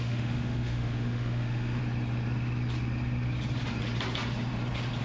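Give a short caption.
Kubota B2650 tractor's three-cylinder diesel engine running steadily.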